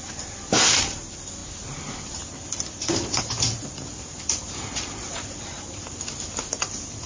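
Fingertips pressing and tapping on an opened smartphone's flex cables and frame: a brief rustling scrape about half a second in, then scattered light clicks and taps, the loudest about halfway through.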